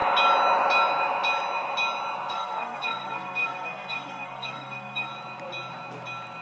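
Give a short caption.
Model train rolling close past on its track: the Athearn Genesis F7 locomotive's electric motor whining at a steady pitch over the running noise of the wheels.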